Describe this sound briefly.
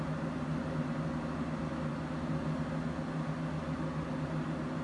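Steady mechanical hum: a low, even drone that holds unchanged throughout.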